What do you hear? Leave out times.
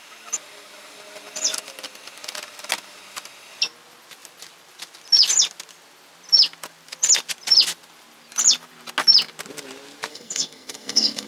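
Small birds chirping.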